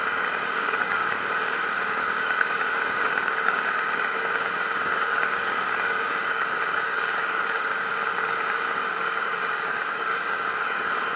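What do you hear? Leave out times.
Harley-Davidson V-twin motorcycle engine running steadily at cruising speed, with wind rush, as picked up by a camera mounted on the moving bike.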